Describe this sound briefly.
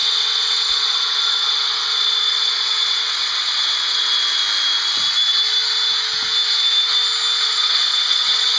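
Electric horse clippers running steadily through the coat: a continuous high motor whine that wavers slightly in pitch as the blades cut.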